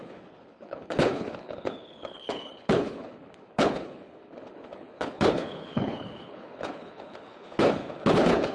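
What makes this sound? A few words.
fireworks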